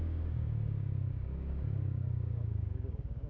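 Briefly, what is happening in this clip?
Motorcycle engine running at low road speed.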